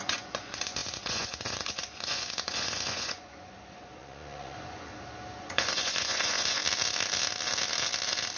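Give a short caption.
MIG welder arc crackling on sheet steel as a repair panel is welded onto a car's front chassis.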